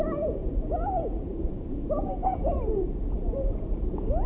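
Muffled human voices, short sounds that rise and fall in pitch, from people in a swimming pool, over a steady low rumble of water and wind on the microphone at the water's surface.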